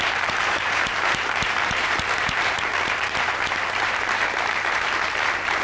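A large audience applauding, a steady patter of many hands clapping.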